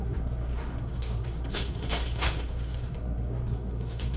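Plastic trading-card pack wrappers crinkling and being torn open by hand, with a quick cluster of three sharp crackles about two seconds in, over a low steady hum.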